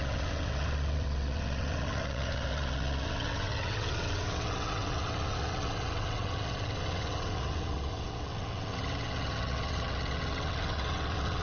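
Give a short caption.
Deutz-Fahr four-wheel-drive tractor's diesel engine running steadily while it works through deep mud, its pitch wavering slightly up and down.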